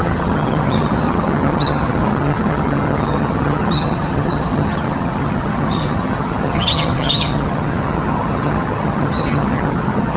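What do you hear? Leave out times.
Birds chirping, with short calls scattered throughout, over a loud, steady rushing noise.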